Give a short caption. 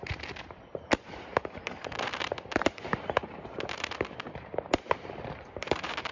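Aerial fireworks going off all around.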